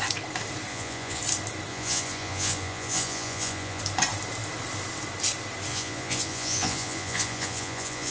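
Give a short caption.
Kitchen knife cutting raw chicken thigh on a wooden cutting board: soft wet squishing of the meat, with scattered knocks of the blade on the board.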